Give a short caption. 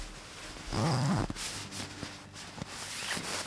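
Nylon sleeping bag rustling as a person wriggles into it and pulls it up.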